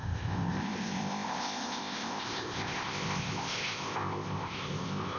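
Car engine revving hard with its wheels spinning in mud, the engine pitch climbing and falling again and again over a loud rush of spinning tyres and spraying mud.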